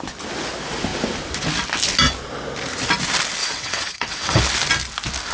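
Rustling and shuffling of someone moving through cluttered debris, with a sharp clink or knock a little over one and a half seconds in and a few softer knocks near the end.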